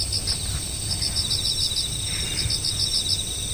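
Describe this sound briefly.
Crickets and other night insects chirping steadily, a high continuous trill with repeating pulsed chirp trains.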